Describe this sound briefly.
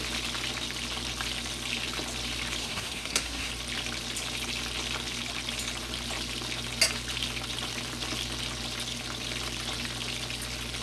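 Chicken leg quarters frying in hot oil.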